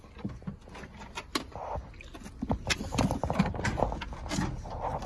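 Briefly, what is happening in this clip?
Puppies playing close to the microphone.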